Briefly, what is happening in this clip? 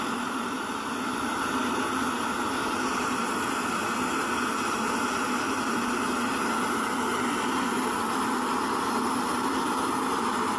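Small screw-on gas-canister backpacking stove burning at full flame under an aluminium pot of water, a steady hiss of the burner as the water comes up to a rolling boil.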